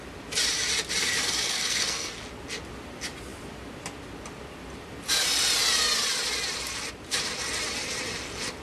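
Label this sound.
power screwdriver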